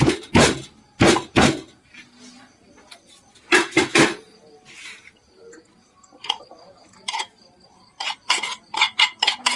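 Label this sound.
mortar and pestle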